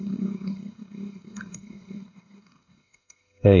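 A few faint computer keyboard key clicks in two pairs as text is typed, in an otherwise quiet room.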